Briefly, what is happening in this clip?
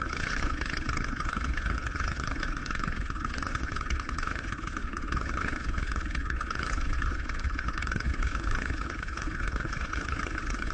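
Racing kart's single-cylinder four-stroke clone engine running hard at steady race speed, heard from on board, with wind buffeting the microphone underneath.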